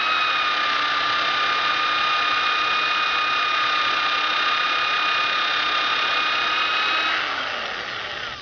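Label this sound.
electric drill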